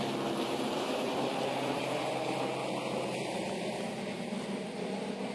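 Firefighting helicopter running steadily, a dense continuous drone with a low steady hum, growing slightly quieter near the end.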